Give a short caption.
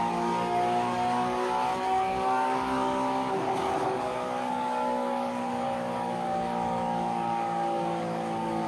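Porsche Cayman 981's flat-six engine running through an Armytrix valvetronic exhaust under load on a chassis dyno.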